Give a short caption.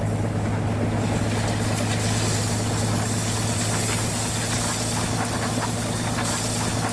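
Diesel locomotive with a front snowplow forcing through deep drifts: a steady low engine drone under the rushing hiss of snow being thrown aside.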